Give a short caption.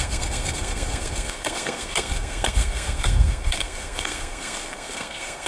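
Hatchet chopping a wooden stick: about nine sharp, irregularly spaced knocks of the blade on the wood.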